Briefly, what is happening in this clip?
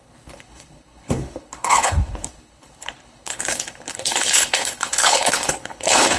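A Yu-Gi-Oh! booster pack's foil wrapper being torn open and crinkled.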